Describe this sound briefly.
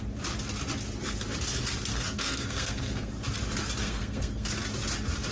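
Parchment paper crinkling and rustling in short, irregular bursts as a meatloaf roll is wrapped up in it, over a steady low hum.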